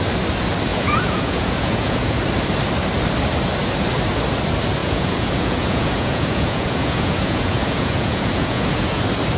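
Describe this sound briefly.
Water pouring over a low stone-walled river weir and splashing into the shallow riverbed below: a steady rush of falling water.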